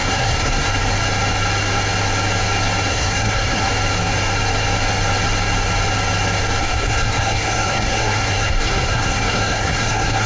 The leaky tap in the old bathroom, Reading, UK - Leaky old tap
The now extinct sound of the leaky tap in our old bathroom. Before the recent re-fit, our bathroom tap was constantly pouring water away. We had to secure a flannel around it with a rubber band, to channel the heavy leak into the bath and to stop water from going back into the faucet and leaking down through the bath into the electric system of the lights in the kitchen below, thus tripping the fuse-box! So we had constantly this sound. The long, slow, eternal hiss of the bathroom tap leaking. It's stopped now and we have a fancy new bathroom, but it has changed the way the house sounds to remove the bath and get rid of this leaky faucet which was a sonic feature of daily life for some months round here.
7 January 2014, 11:35